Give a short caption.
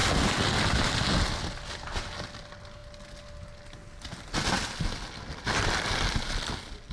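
Gusty rushes of air noise and knocks on the camera microphone of a small FPV drone flying right up against the pilot's body.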